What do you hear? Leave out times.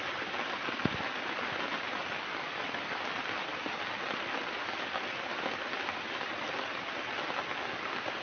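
Steady rain falling, an even hiss with a few sharp ticks scattered through it.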